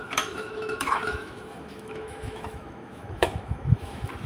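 A steel spoon scooping upma out of a pan and onto a stainless steel plate: soft scraping and light clinks, with a sharp tap of metal on metal about three and a half seconds in, followed by a few soft thuds.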